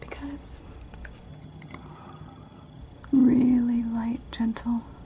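A woman's soft voice makes a held hum-like note for about a second, starting halfway through, then two short ones. A few small clicks come early on and just after the long note.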